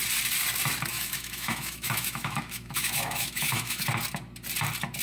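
Aluminium foil crinkling and crackling irregularly as hands press and crimp it down over the rim of a baking dish.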